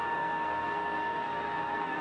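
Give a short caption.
Loud, steady machine drone with a steady high whine.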